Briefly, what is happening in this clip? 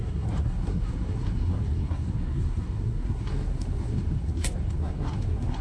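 Inside the cabin of an Airbus A330 rolling on the ground after landing: a steady, loud low rumble from the engines and the wheels on the concrete.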